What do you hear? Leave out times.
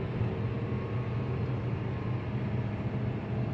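New Holland T8.320 tractor's six-cylinder diesel engine running steadily under load, heard from inside the cab while pulling a disc harrow.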